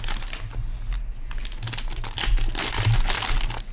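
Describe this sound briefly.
Hockey card pack wrappers being torn open by hand and crinkled, in repeated bursts.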